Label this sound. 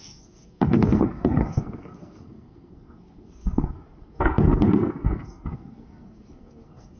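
fireworks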